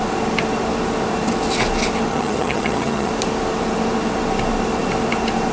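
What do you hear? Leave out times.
Steady room hum with a few small ticks and light scratches as a soldering iron tip works a red jumper wire onto the rail of a plastic N scale turnout.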